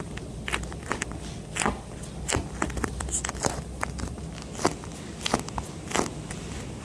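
Hands squeezing and kneading a homemade foam squishy, giving faint, irregular crackles and clicks as the foam is pressed.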